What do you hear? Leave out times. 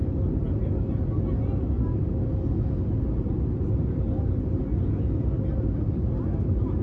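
Airbus A320neo cabin noise through landing.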